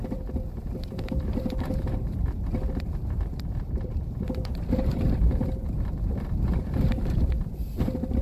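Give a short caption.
Road noise heard inside a van driving on a bumpy sand road.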